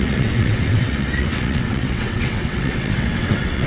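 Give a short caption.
Intermodal freight train of pocket wagons carrying semitrailers rolling past: a steady low rumble of wheels on the rails, with occasional sharp clicks.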